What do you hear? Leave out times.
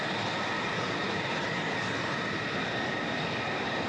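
Fighter jets taxiing past: the steady whine of their turbofan engines at low power over a rumble that swells as one passes close.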